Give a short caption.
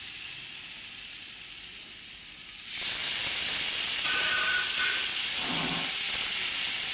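Masala sizzling in a hot nonstick frying pan, fading slowly.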